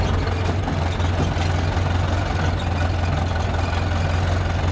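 Tractor diesel engine running steadily at an even, low speed, heard from inside the cab.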